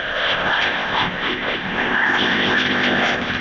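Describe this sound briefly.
An aircraft flying over.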